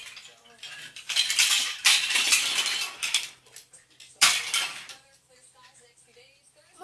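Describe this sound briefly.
Plastic Lego Duplo blocks clattering and rattling in two long bursts as children rummage through a pile of them.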